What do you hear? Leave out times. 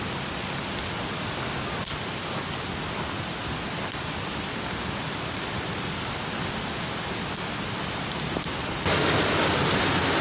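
Wood fire burning quietly in a metal fire pit, with four sharp crackling pops.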